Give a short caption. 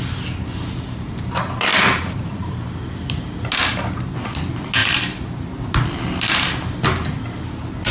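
Plastic LEGO bricks clicking together in the hands and being set down on a wooden floor.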